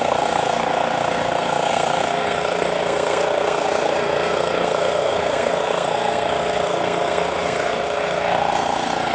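Gravity-feed spray gun hissing steadily as it sprays black paint onto an alloy wheel, over the steady, rapidly pulsing hum of the air compressor that feeds it.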